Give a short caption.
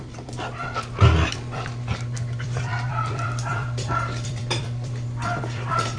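A grown dog and puppies play-fighting on a tile floor: short, high puppy yips and squeaks, with scuffling and clicking on the tiles and a couple of dull thumps.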